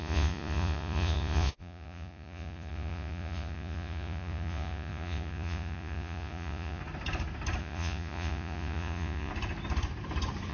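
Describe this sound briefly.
Diesel tractor engine running, a steady rapid knocking thump.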